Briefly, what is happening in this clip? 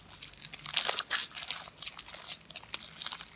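Fluffy slime made with shaving foam, PVA glue and a Persil activator, kneaded, squeezed and stretched by hand, giving a run of quick, irregular faint crackles.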